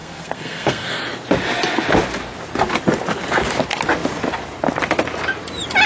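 Soft, irregular footsteps with scattered small clicks and knocks, someone moving quietly on a wooden deck.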